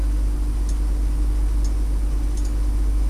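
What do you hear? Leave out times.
Steady low electrical hum with hiss, unchanging throughout, with a dozen or so faint sharp clicks scattered through it.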